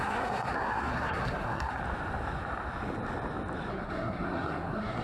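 Wind rushing over a helmet-mounted action camera's microphone while riding a road bike, a steady noise that is a little stronger in the first second or so.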